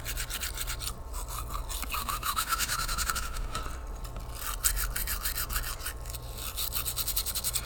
Sound effects > Objects / House appliances
HMNMisc-Blue Snowball Microphone Manual Toothbrush, Brushing Teeth Nicholas Judy TDC
A manual toothbrush brushing someone's teeth.